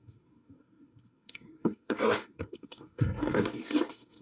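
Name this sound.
foil wrapper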